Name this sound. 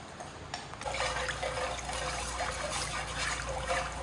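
water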